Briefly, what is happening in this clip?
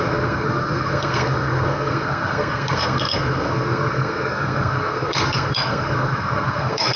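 A metal spoon clinking lightly against glass as powdered sugar is spooned into a glass pan of cocoa: about eight short clinks, several in quick pairs, over a faint steady hiss.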